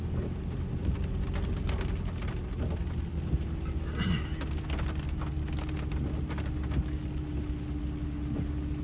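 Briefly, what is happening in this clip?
Pickup truck engine and road noise heard inside the cab while driving slowly on a wet dirt road.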